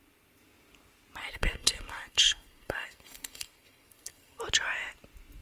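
A woman whispering close to the microphone in two short stretches, with a few sharp clicks among the words.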